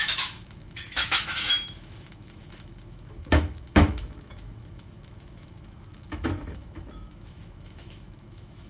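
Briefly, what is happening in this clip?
A pot of ramen broth simmering on the stove with a low steady sound.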